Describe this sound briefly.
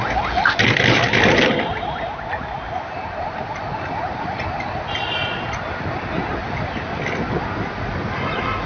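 City street traffic heard from a moving vehicle: engine and road noise run steadily.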